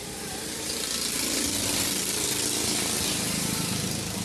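An engine passing by: a rushing noise that swells to its loudest about two seconds in, then fades.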